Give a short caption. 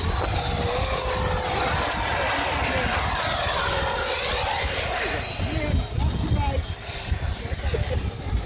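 Electric ducted-fan model jets (Freewing F-22s) flying passes.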